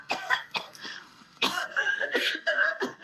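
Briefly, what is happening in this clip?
A woman coughing and gasping for breath in a long fit of repeated coughs, as she starts breathing again after being smothered in grain.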